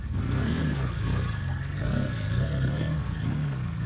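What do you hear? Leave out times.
Side-by-side UTV engine revving up and down under load as it crawls over rocks.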